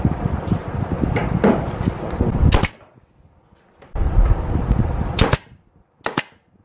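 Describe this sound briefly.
Pneumatic nail gun firing into plywood.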